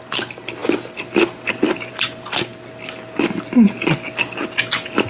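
Close-miked eating: crisp bites and wet chewing clicks from green mango slices eaten with rice and fish, coming at irregular intervals.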